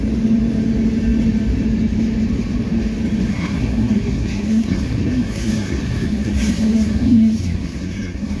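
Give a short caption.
Slow-moving freight cars of a CSX manifest train, covered hoppers and tank cars, rolling past: a steady rumble of steel wheels on rail with a low steady hum beneath it.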